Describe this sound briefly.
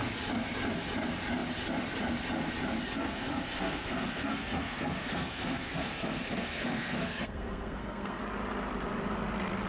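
Steam locomotive sounds.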